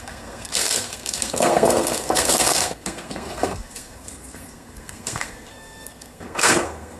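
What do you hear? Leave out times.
Rustling and crinkling of something being handled, in a few short bursts.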